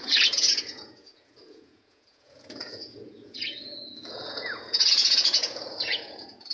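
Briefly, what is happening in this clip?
A flock of budgerigars chattering and chirping in busy bursts.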